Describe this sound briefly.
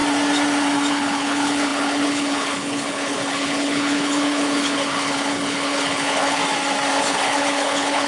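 Self-propelled tobacco harvester running steadily as it strips leaves. It gives a constant high hum over a rushing noise.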